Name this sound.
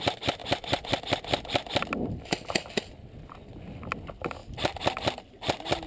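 footsteps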